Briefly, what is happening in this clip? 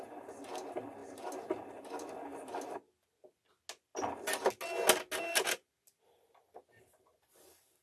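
Janome 3160QDC computerized sewing machine stitching through cotton fabric in several short runs.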